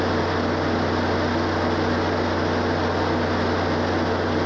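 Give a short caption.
Wood-Mizer LT15 sawmill's gasoline engine running at a steady pitch, with no change in load.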